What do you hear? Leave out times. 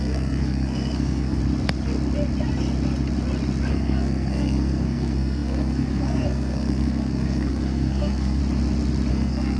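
Outboard motor of a following launch running at a steady cruising speed, a constant low drone.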